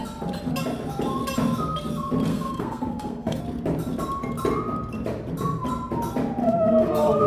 Harare South, Harare, Zimbabwe - FFGH-artists-impromptu
You are listening to an impromptu sound piece produced by a group of artists, poets, storytellers, and cultural producers participating in a workshop at First Floor Gallery Harare (FFGH). We edited it together in the open source software Audacity. FFGH is located in the inner city; traffic is dense, also online. So, we had to comfort ourselves with “dry” exercises via pdf’s, screenshots and screen-movies of online sites. The track had to be uploaded in nightshift to the All Africa Sound Map later.
The workshop was addressing the possibilities of sharing multimedia content online, introduced by radio continental drift.
The track is also archived here: